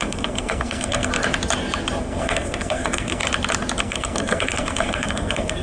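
Typing on a Royal Kludge RK104 Plus (RK989) mechanical keyboard with its stock ABS doubleshot keycaps: a quick, uneven run of keystroke clicks, with a short pause about two seconds in.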